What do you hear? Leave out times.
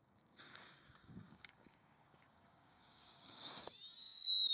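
Röder Schockalino, a small Category 1 ground firework, hissing as it burns.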